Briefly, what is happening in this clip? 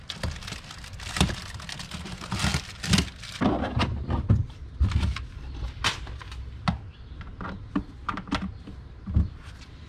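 Plastic planter parts being handled and fitted together.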